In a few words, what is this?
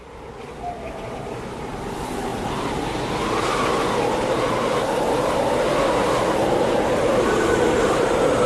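car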